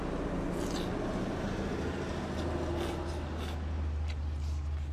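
Low, steady engine rumble of a motor vehicle. It builds about half a second in and eases off near the end, with a few faint clicks over it.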